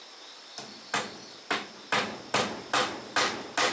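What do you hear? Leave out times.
Hammer nailing wooden wall cladding boards: a few single blows.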